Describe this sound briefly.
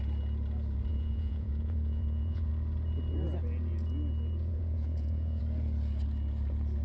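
Steady low hum of an idling engine.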